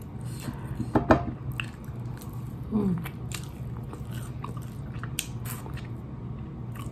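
Close-up mouth sounds of a person eating sauce-covered chicken wings: biting, chewing and wet smacking, with scattered short clicks.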